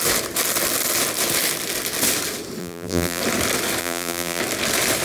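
Plastic bag packaging crinkling and rustling as a bagged skein of yarn is handled, with many small sharp crackles and a brief lull about two and a half seconds in.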